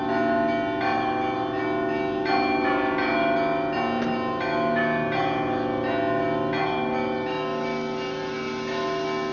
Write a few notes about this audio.
Easter, Church Bells, Grinder, Street